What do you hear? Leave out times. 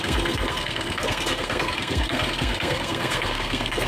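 Piaggio Ape LDX's single-cylinder diesel engine idling steadily, freshly rebuilt with new piston rings, while its idle speed is being set.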